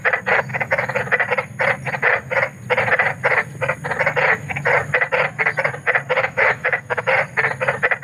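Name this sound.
frog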